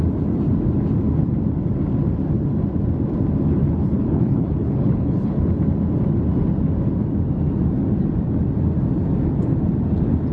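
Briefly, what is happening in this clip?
Airbus A321neo's Pratt & Whitney geared turbofan engines and rushing airflow, heard inside the cabin as a steady, loud, deep rumble at climb power just after takeoff, with a faint steady whine above it.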